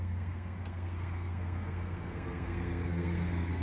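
Road traffic passing on a multi-lane road: a steady low rumble of car tyres and engines, with a vehicle's engine hum coming in about halfway through.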